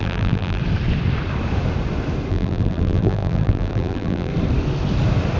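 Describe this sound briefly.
Airflow from paraglider flight buffeting an action camera's microphone: a steady, low wind noise.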